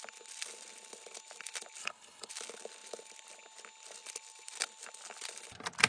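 Clear plastic vacuum-sealer bag crinkling and rustling as gloved hands drop chunks of raw venison into it, with many small soft clicks. Near the end come a few sharp clicks, then a vacuum sealer's motor starts with a steady hum.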